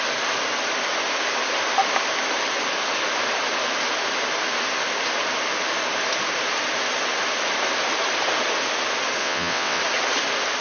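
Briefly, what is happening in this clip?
Steady rush of a rocky stream pouring over a small waterfall and rapids.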